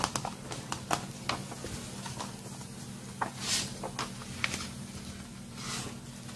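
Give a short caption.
A sheet of paper being folded and creased by hand into a paper airplane: faint, irregular rustles and crinkles as the folds are pressed down, over a steady low hum.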